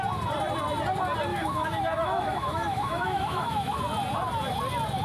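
Police vehicle siren cycling up and down in quick, even sweeps, a little under two a second, over the talk and shouting of a crowd.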